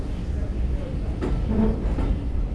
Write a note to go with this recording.
Steam train arrives at Winchcombe station on the GWR preserved steam railway.